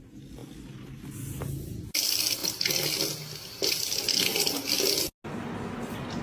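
A kitchen faucet's stream runs into a stainless steel sink as loud, steady splashing. It cuts in sharply about two seconds in and stops abruptly a little before the end. A low rumble comes before it, and a quieter, steady trickle of a pet water fountain follows.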